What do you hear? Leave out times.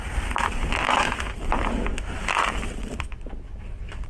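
Hands raking and crushing gritty dry soil mixed with small pebbles, crumbling soil clumps.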